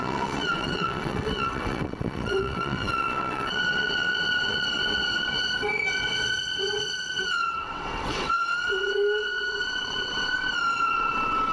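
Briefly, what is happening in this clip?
Bus engines running as buses pass close by, with road traffic.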